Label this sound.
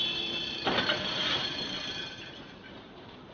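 tram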